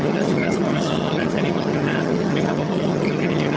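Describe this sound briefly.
A steady low machine hum, like a running motor, holds at one pitch throughout under indistinct talking voices.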